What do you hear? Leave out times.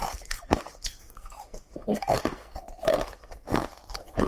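Close-miked biting and crunching of frozen green ice blocks, with chewing between bites.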